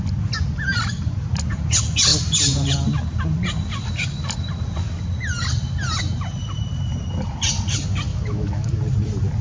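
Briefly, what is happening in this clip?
Infant macaque crying: rapid runs of high-pitched squeals in several bouts, with short pauses between them.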